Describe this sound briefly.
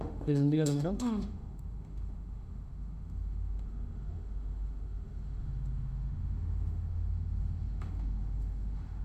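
A few light clinks of steel bowls and utensils being handled, over a steady low hum.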